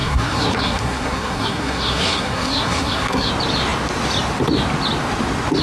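Hands handling braided stainless steel oil cooler hoses while tying string around them: a few light clicks and knocks, the sharpest right at the start. Short high chirps of small birds repeat throughout in the background.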